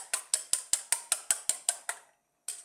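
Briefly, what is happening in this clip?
Two eggs being beaten with a knife in a stainless steel bowl.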